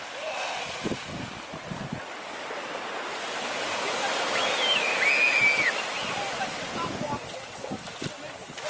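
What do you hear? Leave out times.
Small waves breaking and washing up on a sandy beach.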